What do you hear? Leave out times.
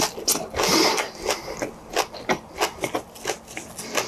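Close-miked eating: chewing pork belly and minari with rapid wet mouth clicks and smacks.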